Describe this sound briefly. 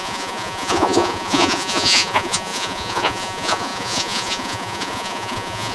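A cardstock mini folio of paper tags being handled.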